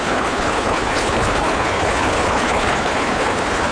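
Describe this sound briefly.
River water running steadily over rocks and through shallow riffles.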